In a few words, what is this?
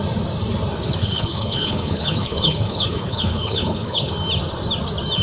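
bird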